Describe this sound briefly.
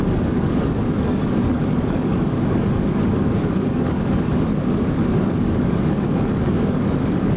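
Steady low cabin rumble inside a Boeing 767-300 airliner taxiing, its twin turbofan engines at taxi power, with a faint steady high whine above it.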